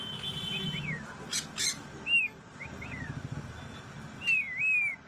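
African grey parrot whistling a string of short whistled notes that rise and fall, the longest a double-arched whistle about four and a half seconds in. There are two sharp clicks around one and a half seconds in.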